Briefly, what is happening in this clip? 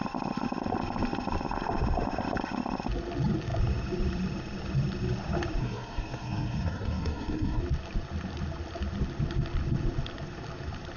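Underwater reef ambience through a camera housing: a dense, continuous crackle of clicks typical of snapping shrimp, over a faint steady hum.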